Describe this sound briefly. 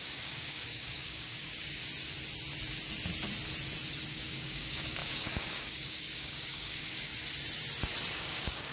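FogClean Pro fogger's wand spraying disinfectant as a fine mist: a steady high hiss, with a faint low hum underneath.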